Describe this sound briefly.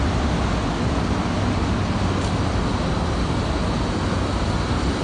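Steady low mechanical rumble of vehicles or machinery running in a large garage, with a couple of faint clicks.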